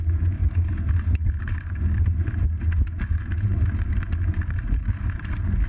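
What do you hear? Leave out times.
Steady, loud low rumble of wind buffeting and ride vibration picked up by a seat-post-mounted GoPro Hero 2 in its housing on a moving bicycle, with road traffic from the adjacent roadway mixed in.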